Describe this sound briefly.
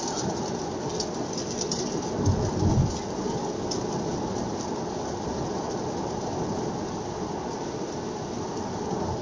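Tesla Model Y Performance driving on a wet road.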